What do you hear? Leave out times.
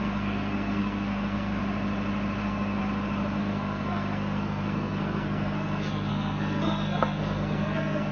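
A steady low motor hum with indistinct voices behind it.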